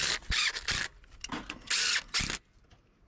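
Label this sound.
power drill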